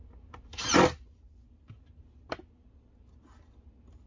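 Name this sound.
cordless driver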